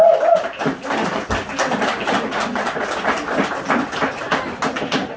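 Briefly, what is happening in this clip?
Rapid, irregular taps of dancers' sandals stamping on a concrete floor, with crowd voices in the background.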